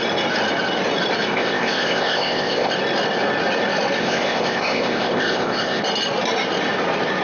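Tram running along the street, a steady mechanical rattling and clanking with scattered clicks, amid city traffic noise.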